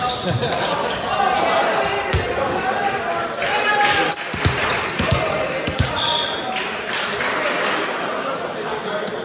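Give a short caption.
Volleyballs being struck and bouncing on a hardwood gym floor, with sharp slaps echoing around a large gymnasium, over players' calls and chatter.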